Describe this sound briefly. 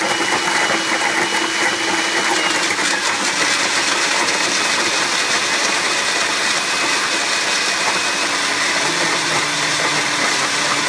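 Two countertop blenders, a Blendtec on its liquify cycle and a Cuisinart, running together on frozen berries, mango and ice, making a steady motor whine.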